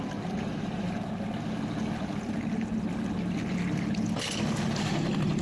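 Jet ski engine running at low speed, a steady drone that grows louder as the craft comes closer, with water washing around the hull. A short burst of noise about four and a half seconds in.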